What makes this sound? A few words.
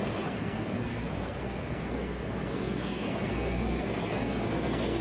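traffic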